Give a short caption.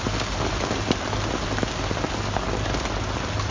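Heavy rain pouring down on a paved street: a steady dense hiss, broken by frequent sharp ticks of drops striking close by.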